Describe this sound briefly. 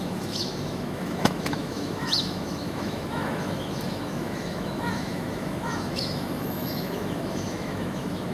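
Birds chirping now and then over a steady outdoor background noise.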